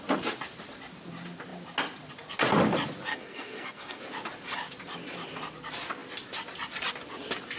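Two puppies at play: faint panting and scuffling, broken by short sounds, the loudest a brief burst about two and a half seconds in.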